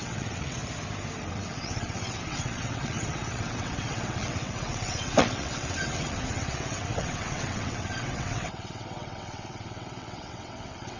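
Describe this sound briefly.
Loaded sugarcane truck's diesel engine running at low, steady revs as it crawls along a rough dirt track. A few sharp knocks or clicks come through.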